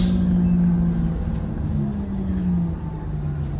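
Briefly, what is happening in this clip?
Scania K230UB city bus under way: steady engine rumble.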